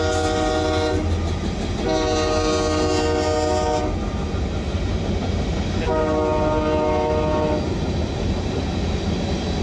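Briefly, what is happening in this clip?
Union Pacific diesel locomotive's multi-chime air horn sounding about six blasts, long and short, the warning for a grade crossing. A steady low rumble of the passing locomotives runs beneath the horn.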